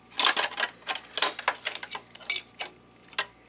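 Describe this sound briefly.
Scattered clicks and taps of a tool and gloved fingers working a wire and its plastic connector loose inside a projector's chassis.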